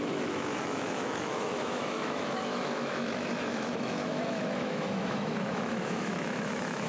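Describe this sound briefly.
Several junior champ racing karts' small engines running hard together as they race around a dirt oval, their pitches wavering up and down.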